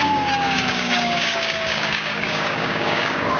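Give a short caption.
Propeller-driven piston-engined aircraft flying a display pass.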